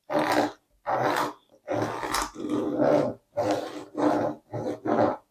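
A small plastic scraper rubbed back and forth over clear hot-fix tape laid on ss10 hot-fix rhinestones in a flock template, pressing the stones onto the tape. There are about eight short scraping strokes with brief pauses between them.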